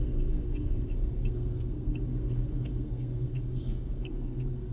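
Car interior: a steady low hum of engine and road noise, with a turn-signal indicator ticking evenly about three times a second.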